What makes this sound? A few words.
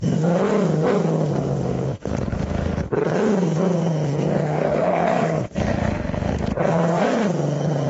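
dog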